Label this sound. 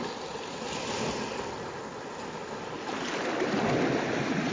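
sea waves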